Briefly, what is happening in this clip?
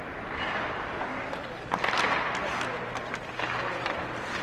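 Ice hockey practice in an arena: skates scraping on the ice, scattered stick and puck knocks and players' voices, over a steady low hum.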